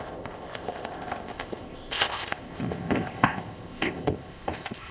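Scattered footsteps and light clicks and knocks, with one sharper click about three seconds in, over a steady low hum.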